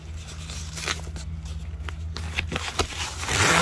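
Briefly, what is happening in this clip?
Heavy-duty zipper on a canvas tent bag being pulled open, with short clicks and canvas handling noise over a steady low hum.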